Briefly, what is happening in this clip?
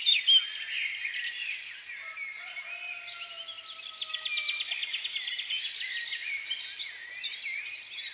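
A dense chorus of many small birds chirping and twittering without a break.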